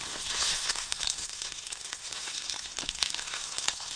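Boneless chicken pieces sizzling in hot oil in a nonstick frying pan, a steady hiss with scattered sharp crackles and pops, loudest in the first second, as a wooden spatula stirs them.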